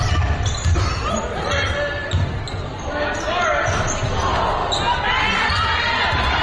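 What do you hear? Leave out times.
A basketball being dribbled on a hardwood gym floor, with repeated dull thuds, under players' and spectators' voices echoing in the gym.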